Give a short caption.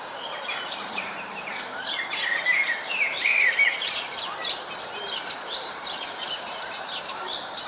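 Wild songbirds chirping and singing over a steady background hiss.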